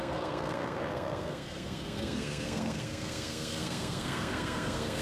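Dirt-bike engine running steadily at idle, with a slightly wavering pitch. Just before the end, a loud, high pitched sound cuts in over it.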